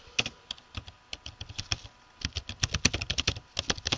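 Typing on a computer keyboard: a few scattered keystrokes, then a quick run of keystrokes in the second half.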